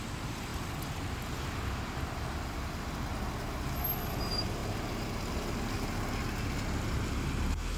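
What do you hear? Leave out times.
Double-decker bus engine running as the bus pulls past.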